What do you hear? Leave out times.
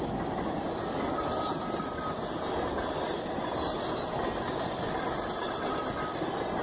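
Freight train cars rolling steadily past: a continuous rumble and rush of steel wheels on rail.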